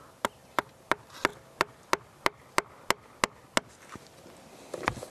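Hammer driving a metal staple into a tree trunk: eleven quick, evenly spaced strikes, about three a second, followed by one duller knock about four and a half seconds in.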